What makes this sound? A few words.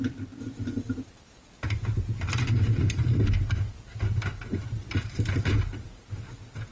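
metal tools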